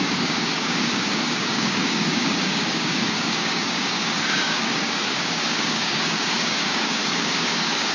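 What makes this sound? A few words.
rain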